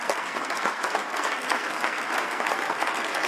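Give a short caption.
Applause: many people clapping steadily, starting suddenly.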